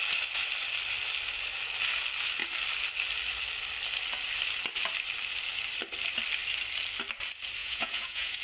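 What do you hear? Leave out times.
Boiled, deseeded Indian gooseberries sizzling in hot sesame oil as they are tipped into a kadai and stirred with a spatula.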